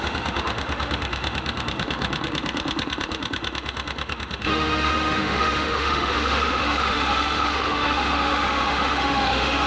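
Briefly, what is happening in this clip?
Tractor diesel engines running hard under load on a hill climb, the exhaust a rapid, even stream of firing pulses.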